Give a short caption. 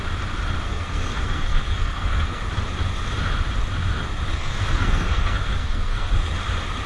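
Rushing whitewater of a river rapid around an inflatable raft, a steady noise that rises and falls, with a heavy low rumble of wind buffeting the microphone.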